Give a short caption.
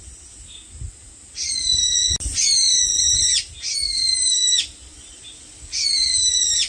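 A bird calling repeatedly: about nine short, clear whistled notes, each sliding slightly downward, coming singly and in quick pairs with pauses between.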